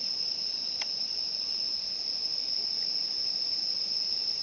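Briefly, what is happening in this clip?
Night insects singing a steady, high-pitched continuous chorus.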